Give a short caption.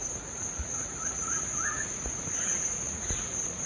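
Steady high-pitched chirring of insects, an unbroken outdoor chorus.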